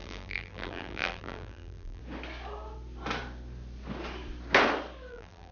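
A man being beaten: several sharp blows land a second or more apart, the loudest near five seconds, with short cries of pain between them.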